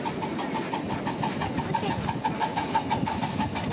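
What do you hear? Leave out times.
Coal-fired miniature live-steam locomotive running with a rapid, regular beat, growing louder as it comes closer.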